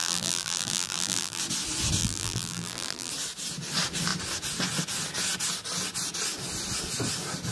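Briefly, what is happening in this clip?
A cloth rubbing wood stain into the surface of a wooden box: a steady scratchy rub of rag on wood with quick back-and-forth strokes.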